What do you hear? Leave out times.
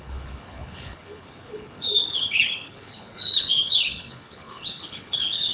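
Yellow-billed babblers calling.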